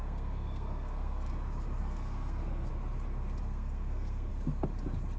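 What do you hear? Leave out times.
Acura RSX Type-S's 2.0-litre four-cylinder engine idling at a standstill, heard from inside the cabin as a steady low hum, with other cars passing outside.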